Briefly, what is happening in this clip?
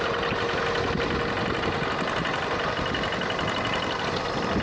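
A two-wheel walking tractor's single-cylinder diesel engine runs steadily under load while its iron cage wheels churn through flooded paddy mud.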